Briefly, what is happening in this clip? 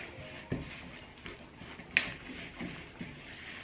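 Spatula stirring and scraping a soft egg-yolk and cheese mixture around a glass bowl.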